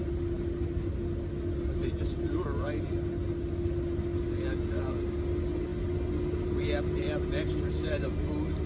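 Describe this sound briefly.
Steady engine and road drone inside a minibus cabin.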